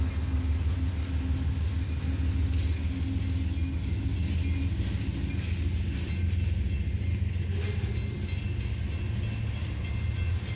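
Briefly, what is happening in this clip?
Three Union Pacific diesel-electric freight locomotives rumbling past at very slow speed.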